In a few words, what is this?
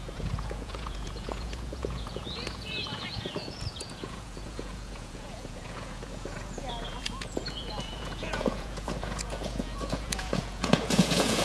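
horse hooves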